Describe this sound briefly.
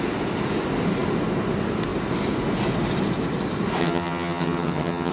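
An R32 subway train pulling out of the station and running past, a steady loud rumble of motors and wheels on the rails.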